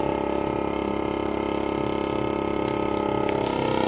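Potane vacuum sealer's pump running steadily as it draws the air out of a bag of stuffed sausage. Its tone shifts about three and a half seconds in as the bag pulls tight around the sausage.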